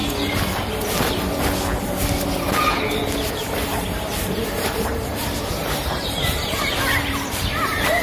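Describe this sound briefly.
Footsteps of a person walking in sneakers on an asphalt path, with a few sharper knocks now and then and a steady low rumble on the phone's microphone.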